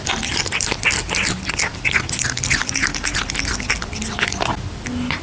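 A cat chewing and licking soft, wet food: a quick run of moist smacking clicks, several a second.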